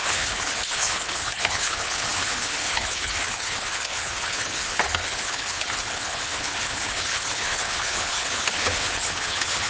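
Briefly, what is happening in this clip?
Diced eggplant frying in oil in a pan.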